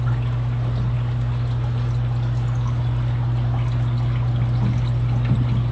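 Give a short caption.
Steady trickle of running water in a fish holding tank, over a constant low hum.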